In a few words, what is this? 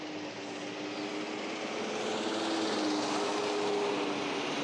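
car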